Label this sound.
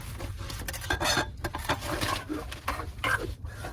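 handling noises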